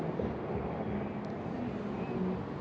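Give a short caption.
City street traffic noise: cars passing on the road.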